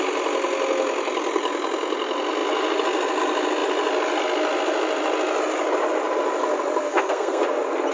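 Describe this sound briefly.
JCB 3DX backhoe loader's diesel engine running steadily while it works, with a few sharp knocks from the machine.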